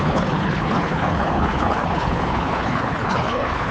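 Steady city street noise with a low traffic hum, and brief faint voices now and then.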